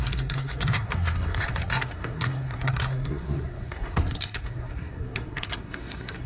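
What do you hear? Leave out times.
Quick runs of small clicks and rattles from hands working a hood gas strut and its hinge in a car's engine bay.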